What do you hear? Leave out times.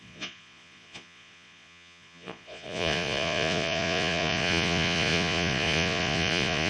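Juki DDL-8700 single-needle industrial lockstitch sewing machine, driven by a servo motor, stitching fabric in four runs with short stops between.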